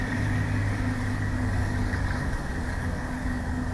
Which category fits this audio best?
Soundscapes > Nature